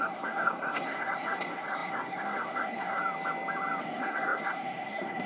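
A bird calling in a quick, even series of about fifteen short arched notes, roughly three a second, over a faint steady high tone.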